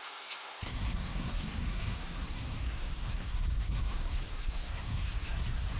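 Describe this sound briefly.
Steady rain falling, with scattered drop ticks.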